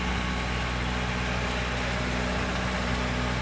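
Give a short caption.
Engine of a small motorized fishing boat running steadily at constant speed, a low even drone.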